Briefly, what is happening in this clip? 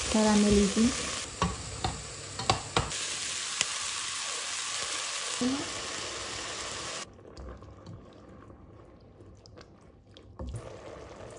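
Food sizzling in a frying pan as it caramelizes, stirred with a utensil that taps the pan several times.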